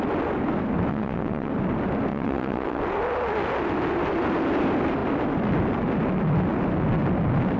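Wind buffeting the phone's microphone: a loud, steady rumble with no break.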